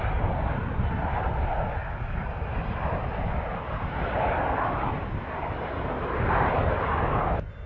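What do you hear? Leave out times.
Panavia Tornado GR4's twin RB199 turbofan engines at takeoff power during the takeoff roll.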